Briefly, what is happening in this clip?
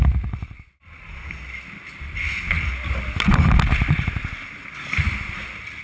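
Ice hockey play heard from a camera mounted in the goal net: skates scraping the ice and sticks clattering.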